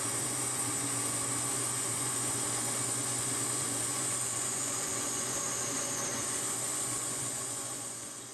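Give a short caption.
Boxford metal lathe running steadily while turning down the diameter of a workpiece supported on a live centre.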